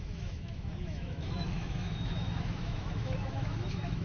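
Busy street-market ambience: indistinct voices of people talking, over a steady low rumble.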